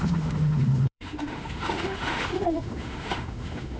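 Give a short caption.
Muddy paddy water splashing and sloshing in irregular bursts as someone wades and moves through it.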